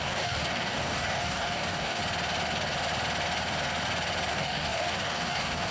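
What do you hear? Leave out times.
Soil screening machine running steadily with a constant engine-like drone and a steady mid-pitched hum.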